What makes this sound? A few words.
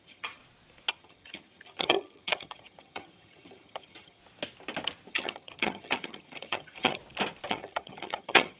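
hand tools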